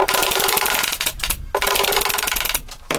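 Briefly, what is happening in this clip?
Pneumatic nail gun firing into the plywood of a subwoofer box: a few single shots.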